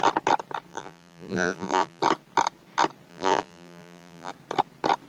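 Computer mouse clicking and scrolling: a run of faint, sharp, irregular clicks, some in quick clusters and others spaced a few tenths of a second apart.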